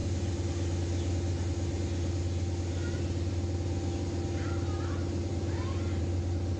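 Diesel train engine running steadily close by, a deep, unchanging drone.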